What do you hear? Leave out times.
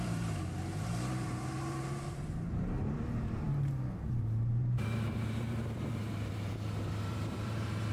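Porsche 911 Carrera 4S (996) flat-six engine revving, its pitch rising and falling several times.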